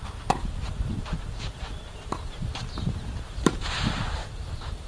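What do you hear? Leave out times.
Wind rumbling on the microphone, with scattered light clicks and knocks at irregular intervals.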